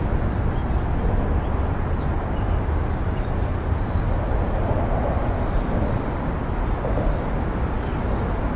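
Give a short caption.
Steady low rumble of city traffic, with sparse short chirps of small birds scattered over it.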